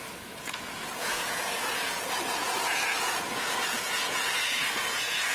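A water jet from a spray wand hissing steadily as it rinses dried-in dirt out of a fabric dog bandana on a wooden bench, while a hand rubs the cloth. There is a brief click about half a second in.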